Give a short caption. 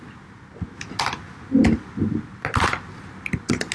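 Typing on a computer keyboard: irregular key clicks in short bursts.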